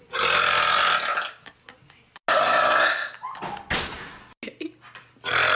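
A man burping loudly: three long burps of about a second each, with a short sharp click between the second and third.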